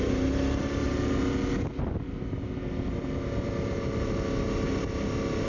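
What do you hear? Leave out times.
A 2021 Yamaha Ténéré 700's parallel-twin engine running while the bike is ridden. The engine note rises and falls several times as the throttle opens and closes.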